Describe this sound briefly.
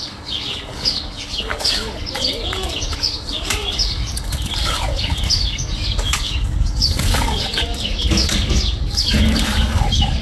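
Farmyard birds: chickens clucking and birds chirping in many short, repeated calls, with a few sharp knocks.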